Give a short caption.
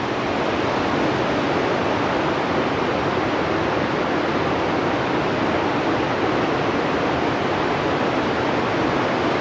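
Fast mountain river rushing over rocks.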